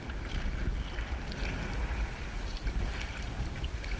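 Wind rumbling on an action camera's microphone, with water splashing and lapping around a sea kayak as it is paddled on choppy sea.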